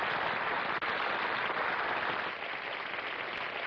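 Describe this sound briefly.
Audience applauding.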